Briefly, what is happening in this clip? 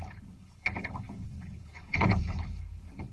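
Water splashing and slapping against the hull of a Challenger trimaran under sail, in irregular strokes over a steady low rumble.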